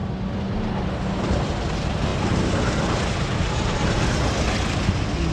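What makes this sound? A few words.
go-kart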